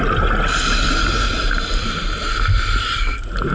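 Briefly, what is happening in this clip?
Scuba diver breathing underwater through a regulator: hissing inhalations alternating with stretches of exhaled bubbles.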